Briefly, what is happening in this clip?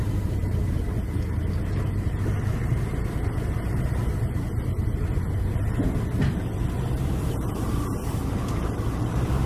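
Sugarcane haul truck's diesel engine running steadily, heard from inside the cab as a constant low drone.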